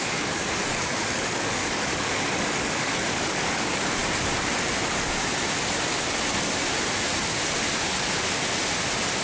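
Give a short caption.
Heavy rain falling, a steady even hiss that holds the same level throughout.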